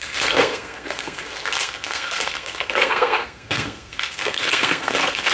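Thin plastic packaging crinkling and rustling in irregular bursts with small clicks as a bag of clear plastic binder pocket pages is cut open with scissors and handled.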